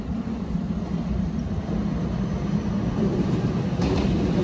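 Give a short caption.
Nankai 1000 series electric train approaching and passing close by, growing steadily louder. Wheels clatter over the rail joints, with a whine from the train that falls in pitch.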